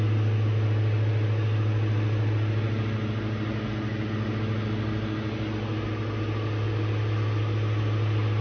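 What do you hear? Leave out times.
Diamond DA62's twin turbo-diesel engines and propellers droning steadily in flight, heard inside the cabin as a strong low hum with a slight slow rise and fall in loudness.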